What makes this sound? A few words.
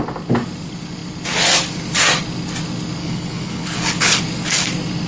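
workbench top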